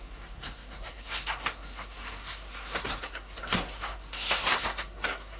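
Sheets of paper taped to a wooden drawing board being handled and lifted, rustling in irregular bursts, the longest rustle near the end.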